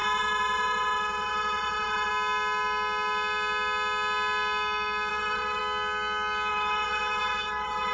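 Car horn held down continuously, a steady two-tone note that cuts in suddenly and holds without a break.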